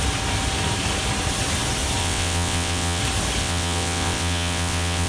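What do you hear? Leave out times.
Steady roar of a commercial kitchen's wok range burners and overhead extraction hood.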